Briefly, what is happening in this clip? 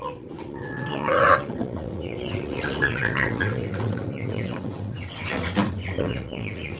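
A flock of brown hens clucking in a pen: a steady chatter of short clucks.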